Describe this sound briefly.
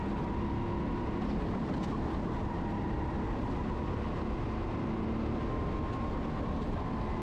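Racing kart engine at full racing load, its pitch climbing and falling as it revs up along straights and drops off into corners, with two marked drops in revs along the way.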